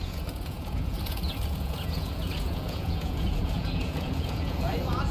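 Steady low outdoor rumble with faint, short chirps from a cage of small parakeets, and a murmur of voices in the background.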